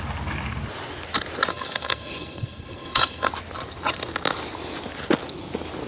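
Long-handled garden shovel digging into soft bed soil to turn up potatoes: scattered sharp scrapes and knocks, the loudest about halfway through.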